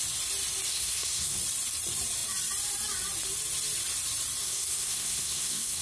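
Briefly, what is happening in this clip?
Masala of onion, tomato and spices frying in oil in a karahi, sizzling steadily while a slotted spatula stirs it.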